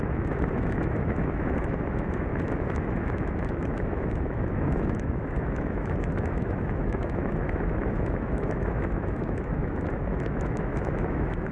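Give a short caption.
Steady, loud wind rush on the microphone mixed with the engine and tyre noise of a BMW motorcycle riding at speed on a wet road in the rain. Many small sharp ticks run through it, typical of raindrops hitting the camera.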